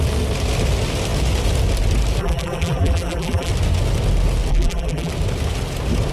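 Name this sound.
rain on car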